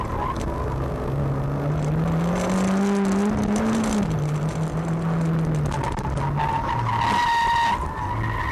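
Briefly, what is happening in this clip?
Škoda Fabia rally car's engine heard from inside the car, repeatedly revving up and dropping in pitch as it accelerates, shifts and lifts for corners.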